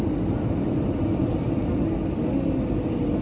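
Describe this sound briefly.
Jet airliner cabin noise in flight: a steady engine and airflow rumble with faint wavering hums.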